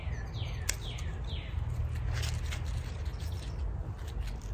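A songbird gives a run of about four quick falling whistled notes, over a low steady hum. A few faint clicks and rustles come from snipping basil leaves with scissors.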